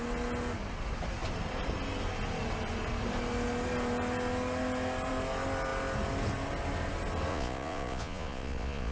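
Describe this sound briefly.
In-cabin sound of a BMW E36 Spec3 race car's inline-six under full throttle.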